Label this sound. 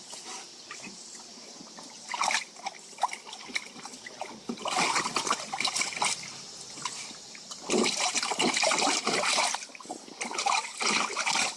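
water splashing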